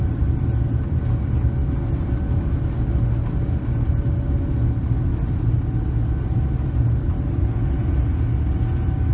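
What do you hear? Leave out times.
Boeing 787-9's turbofan engines spooling up to takeoff thrust, heard from inside the cabin.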